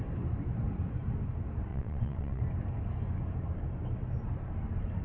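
Amtrak Superliner bilevel passenger cars rolling past on the track, a steady deep rumble of wheels on rail with no distinct clicks.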